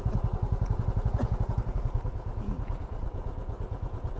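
Motorcycle engine running steadily while riding, a fast, even throb.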